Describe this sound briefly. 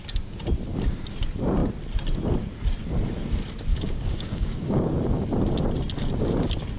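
Mountain bike ridden over a dirt trail: tyres rolling, with irregular clicks and knocks as the bike rattles over bumps and roots, over a steady low rumble.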